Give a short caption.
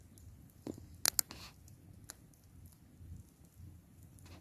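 Driftwood campfire crackling and popping.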